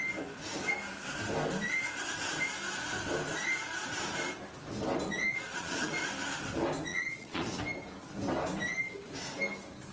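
Sisson-built steam engine of the tug Mayflower running, a rhythmic mechanical clatter with short high squeaks repeating all through. A steady hiss joins in over the first couple of seconds and again about five seconds in.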